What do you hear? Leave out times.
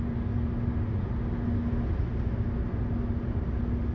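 Road and tyre noise inside a Hyundai Elantra's cabin cruising at highway speed: a steady low rumble.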